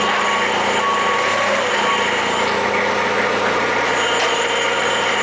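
Forklift running steadily: a continuous, even mechanical drone with a few steady tones over it.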